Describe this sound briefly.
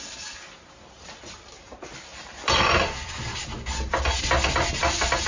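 Paper towel rubbed hard across the non-stick surface of a KitchenAid tri-ply frypan, scrubbing off burnt caramel residue.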